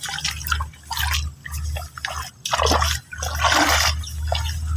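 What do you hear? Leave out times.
Shallow water splashing and dripping as hands move through it picking snails, in irregular small splashes and drips.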